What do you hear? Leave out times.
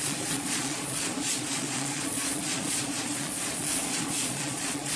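Nail polishing machine running: loose steel nails tumbling inside the rotating drum make a dense, steady rattle with a bright hiss, over a steady hum.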